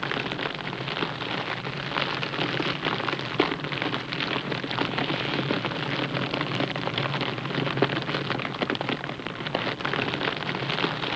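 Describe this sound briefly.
TIG welding arc on stainless steel, a steady crackling hiss with a low hum underneath, as the coupons are tack-welded.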